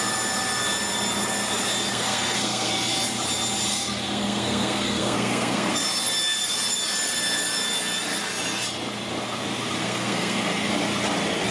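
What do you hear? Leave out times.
Wooden parts knocked and set down in a series of sharp clacks.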